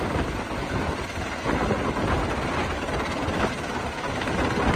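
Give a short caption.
UH-60 Black Hawk helicopter, its rotor and turbine engines heard at close range from inside the cabin as it hovers low.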